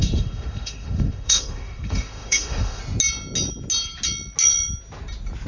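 Metal striking steel tube scaffolding: sharp ringing clinks and clanks, with a quick run of about five strikes in the second half.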